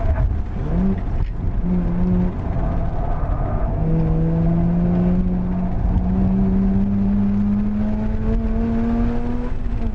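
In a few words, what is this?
car engine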